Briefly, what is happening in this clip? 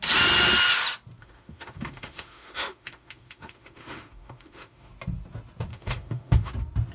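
Small hand tools and metal parts being handled at a workbench: light clicks and scrapes of a screwdriver on a metal bracket.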